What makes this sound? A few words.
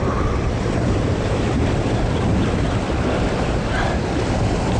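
ocean waves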